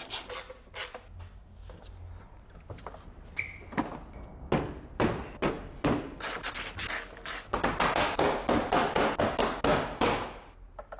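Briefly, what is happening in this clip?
Hand work on a car's front-end plastic trim and fasteners: scattered knocks, clicks and rubbing as parts are handled and fitted.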